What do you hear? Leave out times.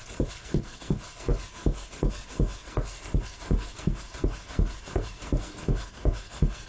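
Soba-kiri knife chopping folded hand-made buckwheat soba dough on a wooden cutting board.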